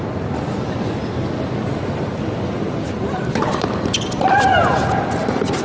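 Hushed indoor arena crowd, then tennis ball strikes: a few light ball bounces, a sharp racket hit about four and a half seconds in with a drawn-out vocal shriek from the player, and two more quick ball impacts near the end.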